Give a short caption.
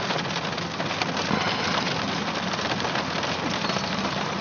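Steady rain falling, an even hiss of drops throughout.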